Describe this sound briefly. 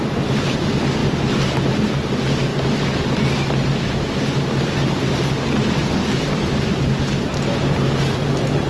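Steady wind buffeting the microphone, with the rolling rumble of bicycle tyres on brick paving and a steady low hum.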